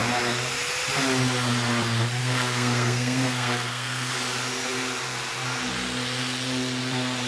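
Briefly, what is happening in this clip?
Handheld electric rotary sander with a dust-extraction hose running continuously while sanding weathered wooden shingle siding. The motor's pitch wavers as the pad is pressed into the wood, over a steady hiss.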